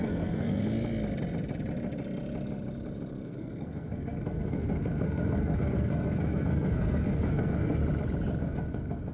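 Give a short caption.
Scooter engine heard from the bike itself while it rides slowly over grass, the revs rising and falling again and again as the throttle is worked.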